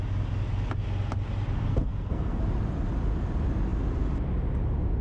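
Steady low rumble of an idling heavy truck engine with a hiss over it, and a few sharp clicks in the first two seconds.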